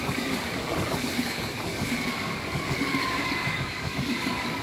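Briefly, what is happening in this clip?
Munich S-Bahn electric train passing at close range: a steady rumble with a fast clatter of wheels on the rails, and a faint whine that slowly falls in pitch.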